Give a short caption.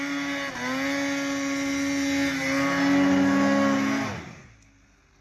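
Arctic Cat Alpha One snowmobile's two-stroke engine running hard as the sled climbs through deep powder. The pitch dips briefly and recovers a few times as the engine bogs in the snow.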